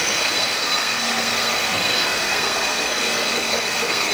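Steady mechanical whir of a subway train standing at the platform with its doors open, with a few constant high tones in it, over the murmur of a crowd.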